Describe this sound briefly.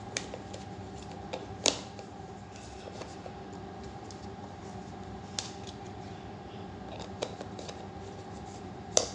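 Handling noise from unpacking a stainless steel self-stirring mug and its cardboard box.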